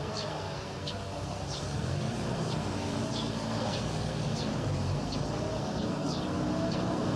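Dnepr motorcycle's flat-twin engine idling steadily, with short high bird chirps repeating about twice a second over it.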